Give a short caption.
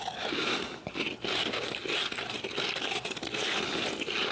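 Close-miked chewing of a mouthful of powdery refrozen ice: a dense, continuous run of crunches and fine crackles, with a few short pauses.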